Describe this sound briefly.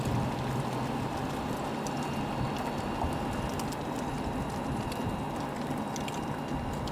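Lexus LF-Gh concept sedan driving at a steady low speed: a low engine hum under steady tyre and wind noise, with a few faint ticks.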